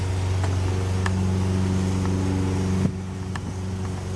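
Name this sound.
motor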